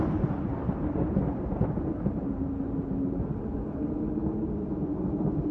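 Thunder rumbling and dying away after a loud clap, settling into a steady low rumble.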